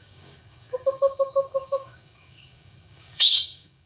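Baby monkey giving a frightened cry: a fast run of short, even squeaks, about seven a second, lasting about a second. Near the end a single short, sharp hiss is the loudest sound.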